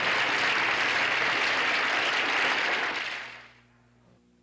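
Studio audience applauding at the end of a scene, the applause fading out about three and a half seconds in and leaving only a faint low hum.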